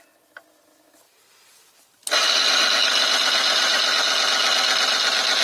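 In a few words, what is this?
oil test machine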